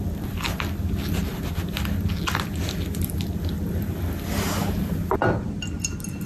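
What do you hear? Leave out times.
Kitchen knife cutting a juicy peach on a wooden cutting board: scattered wet clicks and squishes from the flesh, with a few louder knocks of the blade on the board.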